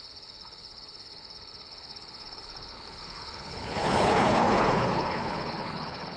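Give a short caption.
Crickets chirping steadily in a high, fast trill.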